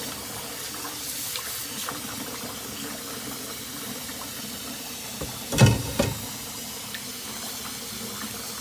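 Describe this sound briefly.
Tap water running steadily into a stainless steel bowl while fish pieces are rinsed and turned by hand, splashing.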